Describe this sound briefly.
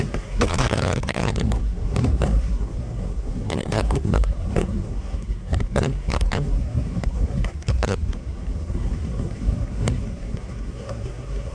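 Strong wind buffeting the microphone and water rushing past the hull of a Flying 11 sailing dinghy driven hard in 20–25 knot winds, with scattered knocks and clatters from the boat.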